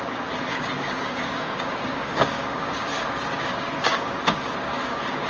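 Steady background hum with a few light knocks from hands and pretzel dough on a granite countertop while a dough rope is rolled and handled: one about two seconds in, then three close together about three and a half seconds in.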